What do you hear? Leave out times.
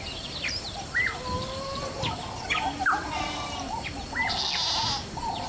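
Black-headed oriole calling: a run of short whistled notes, some sharply rising, broken by a few loud, harsh scratchy calls.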